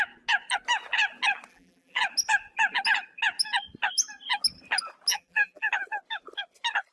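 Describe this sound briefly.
A flock of Eurasian coots calling: many short, sharp calls overlapping in a rapid, nearly unbroken chatter, with a few brief pauses.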